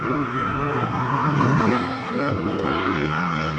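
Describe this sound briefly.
Motocross dirt bike engines revving hard as the bikes race past over a jump, the pitch climbing and dropping again and again with the throttle and gear changes, several bikes overlapping at once.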